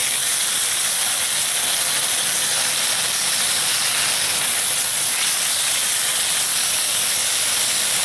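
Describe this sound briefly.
Bacon sizzling in a cast-iron skillet over a campfire.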